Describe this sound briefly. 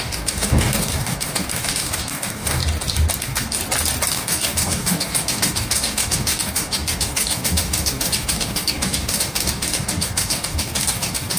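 Block of Parmesan cheese being rubbed on a handheld metal grater: quick, even scraping strokes repeated without a break, faint.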